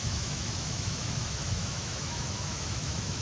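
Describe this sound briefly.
Steady rushing noise with a low, fluctuating rumble: wind on the microphone.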